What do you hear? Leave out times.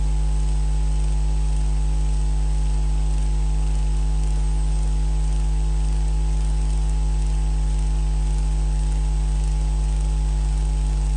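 Steady low electrical mains hum with a buzzy overtone, under constant hiss, unchanging throughout. It is the noise floor of an analog transfer of a silent film, with no soundtrack of its own.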